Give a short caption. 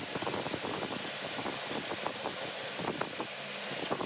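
Crisp lettuce leaves being torn and snapped apart by gloved hands.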